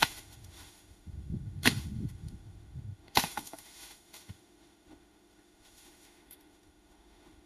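A few sharp knocks or cracks, three loud ones about a second and a half apart, then a couple of fainter ones.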